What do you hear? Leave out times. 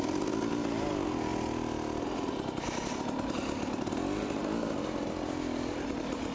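KTM two-stroke dirt bike engines, heard close from the rider's own bike, revving up and down on a slow rocky trail ride.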